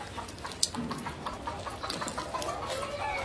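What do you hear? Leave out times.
Close-up eating sounds: chewing, lip smacks and chopstick clicks, with chickens clucking in the background.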